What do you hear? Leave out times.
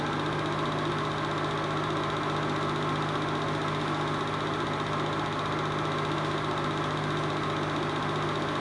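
Film projector running: a loud, steady mechanical whirr and hum that does not change.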